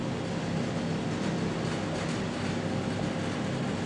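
Steady low hum and hiss of room noise, with faint scratching of a marker writing on a whiteboard around the middle.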